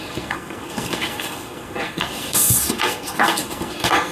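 Sheets of paper and pieces of grey cardboard being handled and laid down on a wooden tabletop: soft rustles and slides of paper, with a few light taps and clacks in the last second and a half, the loudest near the end.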